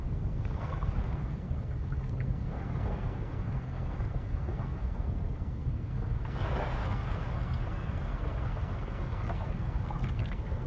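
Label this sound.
sea waves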